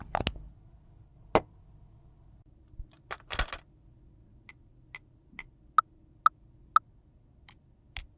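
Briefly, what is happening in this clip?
Lipstick cases and caps being handled, giving a run of sharp clicks and taps, with a few short rustling sounds in between.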